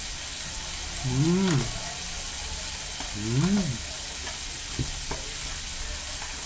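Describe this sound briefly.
Food frying on a tabletop hot plate: slices of eggplant, fried tofu and sausages sizzling with a steady hiss.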